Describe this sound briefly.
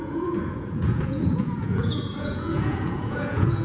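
Basketball game sounds in a gym: a ball bouncing on the hardwood floor, sneakers squeaking in short bursts, and indistinct voices of players and spectators, all echoing in the hall.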